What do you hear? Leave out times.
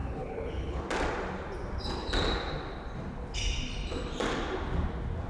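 Squash rally.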